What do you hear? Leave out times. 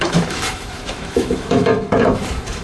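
Metal gladhand couplings and coiled air lines of a tractor-trailer knocking and clinking irregularly as they are unhooked from the trailer and hung up on the truck.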